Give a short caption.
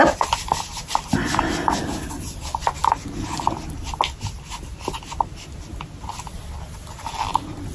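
Two-part epoxy resin being stirred in a plastic cup with a wooden stick: quiet scraping and small clicks of the stick against the cup wall.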